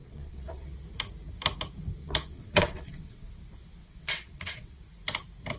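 Light, sharp clicks and taps of small plastic parts and a screwdriver handled on a DJI Mavic Air drone's body during reassembly: about ten irregular clicks, the loudest just under two and a half seconds in.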